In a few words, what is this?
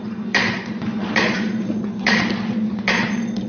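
metronome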